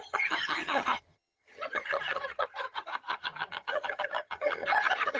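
A person's voice at first, then after a brief break someone snickering in quick, repeated little laughs.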